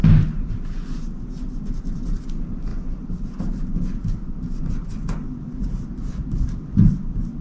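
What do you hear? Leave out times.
Fingertips rubbing and pressing an adhesive Gear Aid mesh repair patch onto nylon tent mesh: a run of light scratchy strokes, with a few soft knocks.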